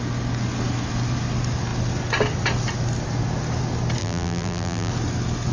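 Steady sizzling hiss from beef patties on the hot grates of a gas grill, over a low steady hum, with a few short clicks and knocks just after the start and again about two seconds in.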